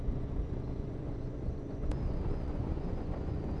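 Royal Enfield Interceptor 650's parallel-twin engine running at a steady cruise, under wind and road noise. A single faint click about halfway through.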